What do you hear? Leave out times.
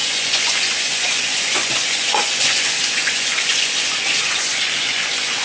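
Water from a flexible-hose kitchen tap spraying onto a wooden cutting board as hands scrub it clean.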